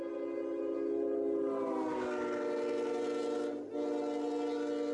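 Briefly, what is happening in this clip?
Nathan Airchime K5HL five-chime train horn blown on compressed air, sounding a steady multi-note chord.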